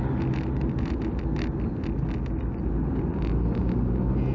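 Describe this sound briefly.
Nissan Micra K12 driving, its engine and road rumble heard inside the cabin.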